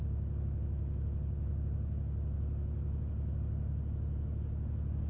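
Volvo semi-truck's diesel engine pulling steadily up a long climb in a low-range gear, a steady low drone.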